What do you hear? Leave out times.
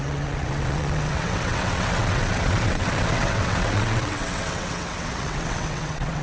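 Onboard sound of an RC Edge 540 model plane's motor and propeller running at high throttle, with rushing air over the camera.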